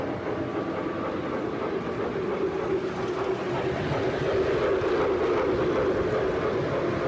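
Lionel O-scale Big Boy model locomotive and its freight cars rolling past on three-rail track: a steady rumble of wheels on the rails with a motor hum, getting louder about four seconds in as the train passes close by.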